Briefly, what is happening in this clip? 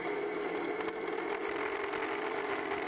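Volvo 240 estate banger racing car's engine running hard, heard loud from inside the stripped cabin, its revs rising and falling through the corners.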